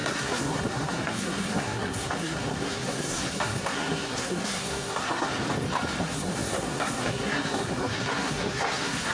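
Passenger train coach running along the track, heard at the open coach door: a steady rumble with the wheels clattering irregularly over the rail joints.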